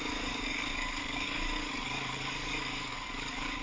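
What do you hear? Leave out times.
Enduro dirt bike engine running up close, its pitch rising and falling with the throttle over a rough track.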